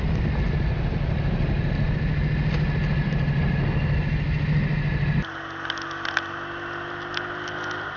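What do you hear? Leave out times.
Motorcycle engines running under way, with a rushing noise over the microphone, across several short riding clips joined one after another.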